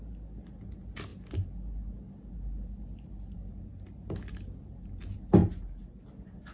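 A few light knocks and taps from a silicone spatula and soap-making things being handled on a tabletop, the loudest a single thump about five and a half seconds in.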